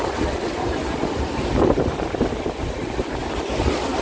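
Wind buffeting the microphone outdoors, a steady uneven rumble over a noisy background, with one brief louder sound a little under two seconds in.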